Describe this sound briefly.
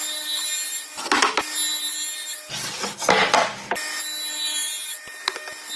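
Radial arm saw running with a steady hum, its blade pulled through a wooden block again and again to cut kerfs, with several loud sharp cuts.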